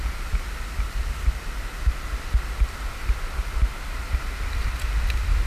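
Low, irregular thumping rumble on the camera's microphone over a faint steady hiss.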